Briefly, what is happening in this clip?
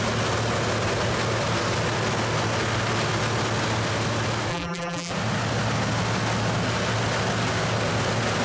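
Steady engine and machinery noise of a John Deere combine and tractor harvesting corn.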